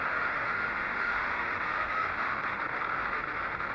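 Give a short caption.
Racing kart engine running at speed, heard on board, its pitch dipping and rising again as the kart slows for and powers out of the corners.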